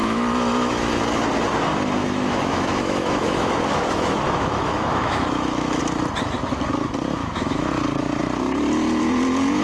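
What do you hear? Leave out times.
Motocross dirt bike engine heard from on board, its pitch rising and falling over and over as the rider works the throttle and shifts gears around the track.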